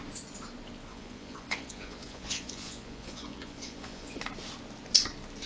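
Eating sounds close to the microphone: chewing, with scattered light clicks and taps of a fork against dishes, the sharpest a little after four and a half seconds in.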